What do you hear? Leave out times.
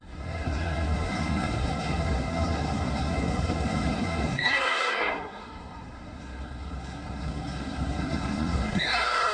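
Diesel freight locomotive sounding its air horn in the grade-crossing pattern, long, long, short, long, each blast a chord of several notes. Under the horn is the steady rumble of the locomotives and train.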